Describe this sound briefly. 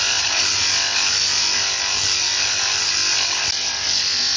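Small electric bench motor with a spinning sanding disc grinding the rim of a plastic dinner plate, a steady high, hissing grind over the motor's hum.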